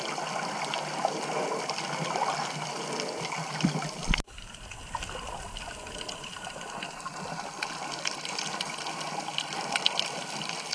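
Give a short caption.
Underwater water noise picked up by a camera held below the surface while snorkeling: a steady muffled wash with fine crackling.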